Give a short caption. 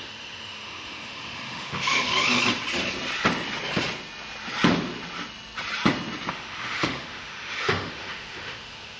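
Small remote-control car whirring as it drives in spurts.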